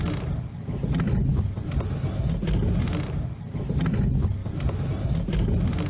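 Recording aboard a rowing shell underway: wind rushing over the microphone with regular knocks of the rowing stroke, fading in at the start and out near the end.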